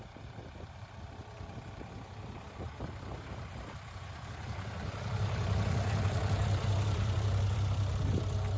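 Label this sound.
truck engine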